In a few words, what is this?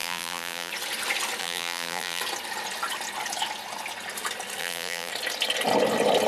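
running water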